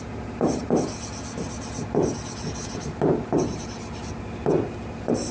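Marker pen writing on a whiteboard: about eight short, scratchy strokes at an uneven pace, as a word is written and underlined.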